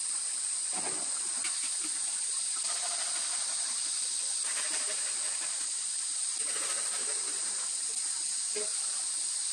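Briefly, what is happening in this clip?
Steady, high-pitched insect chorus of crickets or cicadas, with a few faint rustles and knocks now and then.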